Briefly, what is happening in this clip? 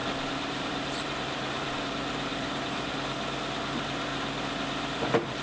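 Restored antique circular sawmill running.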